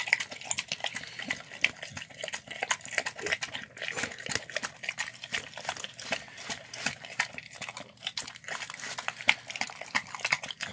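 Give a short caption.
Dog eating wet, sloppy food from a plastic tub: continuous wet slurping and chewing made of many quick clicks.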